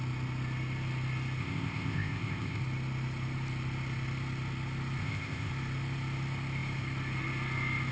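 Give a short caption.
Quad bike (ATV) engine running close by at a steady cruising speed.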